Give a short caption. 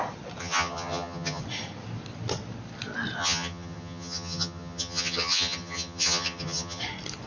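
Hands working a paper-covered cardboard box and adhesive tape: scattered short crinkles, taps and clicks.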